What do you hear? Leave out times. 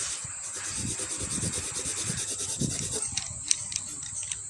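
Coloured pencil scratching over drawing paper in repeated, irregular shading strokes.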